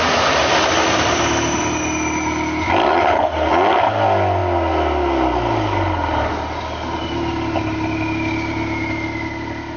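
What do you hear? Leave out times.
Ford Focus RS Mk3's turbocharged 2.3-litre four-cylinder with a Milltek sport exhaust, run on a chassis dyno. First it runs hard under a loud rush of air from the dyno's cooling blower.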